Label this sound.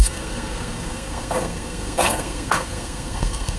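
clicks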